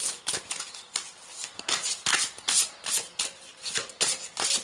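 A deck of oracle cards being shuffled overhand in the hands: a steady run of short papery slaps and clicks, about three a second.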